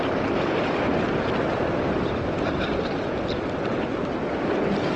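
Steady wash of small waves lapping in choppy shallow water, with wind on the microphone.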